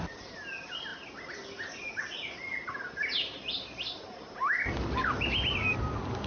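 Small wild birds chirping, a rapid run of short notes that slide up and down in pitch, with one sharp click near the end.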